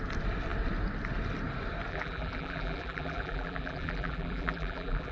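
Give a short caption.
Steady rushing hiss of skiing downhill: skis sliding over snow, with a low rumble of wind on the camera microphone and a few faint ticks.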